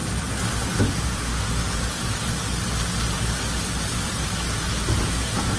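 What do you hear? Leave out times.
Meat and vegetables sizzling in a frying pan while a spatula stirs them, with a few sharp knocks of the spatula against the pan.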